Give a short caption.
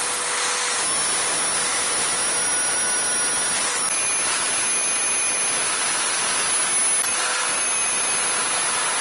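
Electric drill spinning a small brass wire wheel, brushing rust off steel scissor parts: a steady hiss with a high motor whine whose pitch shifts a couple of times.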